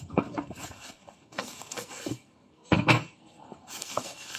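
Bubble wrap and plastic rustling as tin cans are lifted out of a cardboard box, with a few knocks of metal cans against each other and the box, the loudest about three seconds in.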